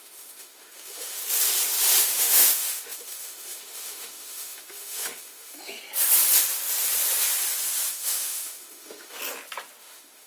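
Packing material rustling loudly in two long stretches while a small guitar combo amp is handled and turned around, with a single knock about five seconds in.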